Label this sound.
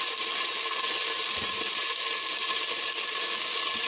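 frying food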